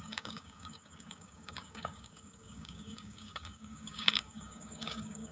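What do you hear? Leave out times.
Small wood fire crackling in scattered sharp clicks, over a steady high trill of night insects.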